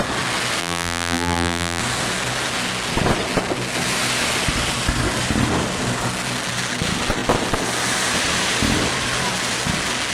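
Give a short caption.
Fireworks display going off.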